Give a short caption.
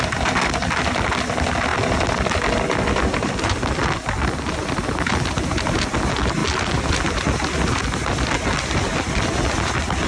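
Semi truck running down a wet highway: rushing wind and road spray with crackly buffeting on the microphone, over the low, steady drone of the straight-piped Cat C15 diesel.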